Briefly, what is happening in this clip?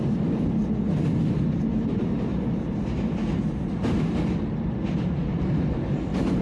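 Seoul subway Line 4 train running at speed, heard from inside the passenger car: a steady low rumble from the wheels and running gear, with the wheels clacking now and then over the track.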